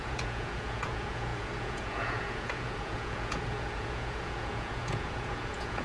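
Small parts of a rusted, salt-crusted Piscifun Alljoz baitcasting reel clicking as they are handled during disassembly: about half a dozen sharp little clicks, the loudest near the end, with a brief scrape about two seconds in. A steady low hum runs underneath.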